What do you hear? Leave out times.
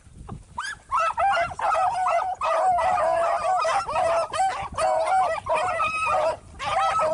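A pack of beagles baying on a rabbit's trail.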